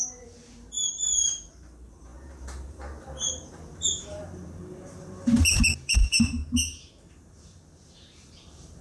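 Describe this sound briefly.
Female green-winged saltator (trinca-ferro) giving short, high chip calls, mostly in quick clusters of two to six with pauses between.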